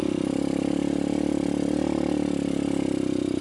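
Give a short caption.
Dirt bike engine running steadily at an even pitch while riding a trail.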